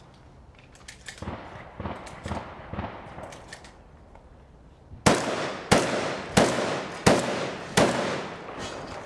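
Five rifle shots fired at a steady pace, about two-thirds of a second apart, each followed by a short echo.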